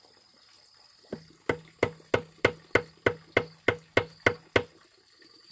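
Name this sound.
bamboo strikes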